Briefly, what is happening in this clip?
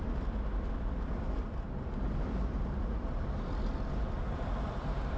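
Steady low rumble of a car's engine and tyres on wet road, heard from inside the cabin while driving.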